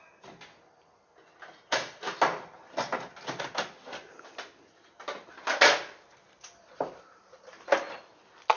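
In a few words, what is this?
plastic bag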